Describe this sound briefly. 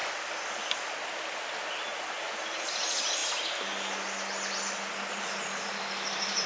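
Small trout stream running steadily over a shallow rocky bed, with short high bird chirps now and then.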